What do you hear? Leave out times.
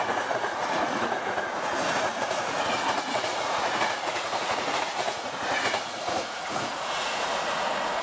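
Regional passenger train of coaches running through the station without stopping.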